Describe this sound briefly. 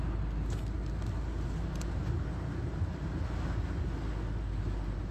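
A motor scooter riding through a flooded street in heavy rain: a steady low engine and road rumble under a wash of water and rain noise.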